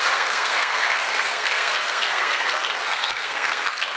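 A large audience applauding, many people clapping steadily.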